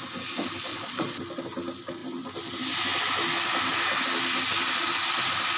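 Wooden spatula stirring and scraping thick masala paste as it fries in oil in a nonstick pan. About two and a half seconds in, water is poured in and the pan breaks into a loud, steady sizzling hiss as the water hits the hot masala.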